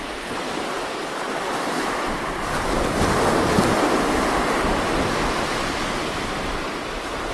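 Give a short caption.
Small waves breaking and washing up a sandy beach, the surf rising and falling in slow swells.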